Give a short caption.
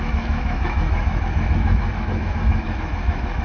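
Sterling Acterra truck's diesel engine running steadily while its hydraulic knuckle-boom grapple crane is worked.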